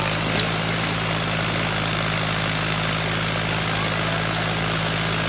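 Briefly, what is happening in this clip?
Diesel engines of a Mahindra Scorpio SUV and a farm tractor running hard under load in a tug of war, a continuous steady drone.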